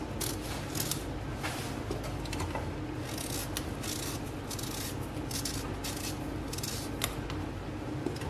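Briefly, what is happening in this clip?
Kitchen knife shaving the skin off a bottle gourd: a long run of short scraping strokes, one after another.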